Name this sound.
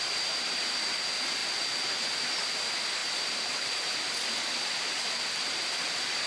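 running water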